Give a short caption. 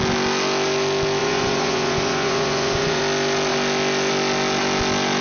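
Ford Mustang engine revved hard during a burnout, its rear tyres spinning on the tarmac.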